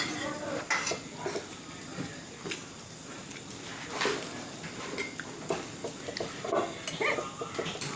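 Sparse clinks and taps of metal spoons against bowls and a metal cup, with one sharp, louder click near the end.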